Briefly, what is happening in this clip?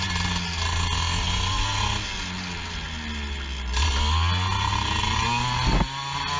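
Racing kart's two-stroke engine heard onboard, revving up along the straights and dropping off into the corners several times.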